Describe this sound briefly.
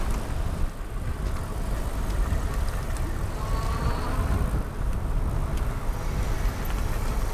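Steady wind and road noise from riding an e-bike through slow car traffic: a constant low rumble with passing car sound.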